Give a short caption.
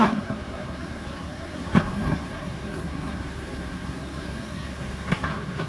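Kobelco 220 excavator's diesel engine running steadily as it digs into a hillside.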